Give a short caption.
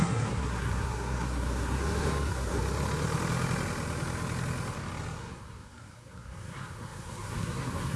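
Jeep Liberty CRD's 2.8-litre four-cylinder turbodiesel revving hard in four-low as the vehicle works through packed snow. The engine note rises and falls several times.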